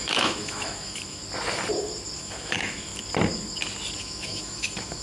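Large plastic toy building blocks knocking and clacking as they are picked up and handled: a few sharp knocks, the loudest near the start and a little past halfway. A steady, high-pitched, cricket-like background tone goes on underneath.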